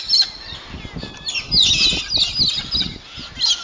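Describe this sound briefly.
A flock of galahs (rose-breasted cockatoos) calling noisily: many high, rapid calls overlap almost without a break.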